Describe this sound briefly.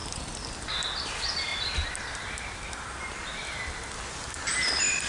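Wood campfire crackling.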